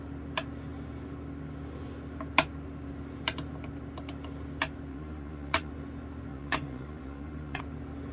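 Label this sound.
fret rocker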